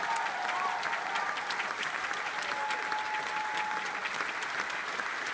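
Theatre audience applauding, steady and dense, joined by the cast on stage.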